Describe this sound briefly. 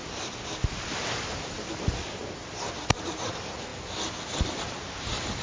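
Pencil scratching on upholstery fabric as it traces around the edge of an old seat-cover pattern piece, in short repeated strokes with brief pauses, with a few light taps.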